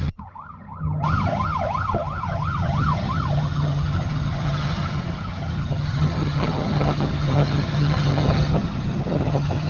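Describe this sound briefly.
Heavy diesel truck engine running as a prime mover with a low-loader trailer moves through a roundabout, over steady road traffic noise.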